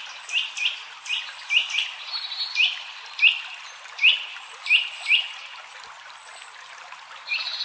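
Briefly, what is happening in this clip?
Forest ambience.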